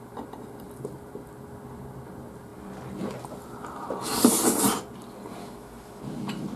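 A person eating omelet rice with a spoon and chopsticks: light clicks of cutlery against the plate, then a short, loud rushing mouth noise about halfway through as a mouthful goes in, followed by softer mouth sounds.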